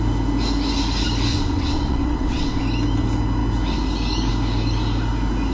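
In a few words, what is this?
electrical hum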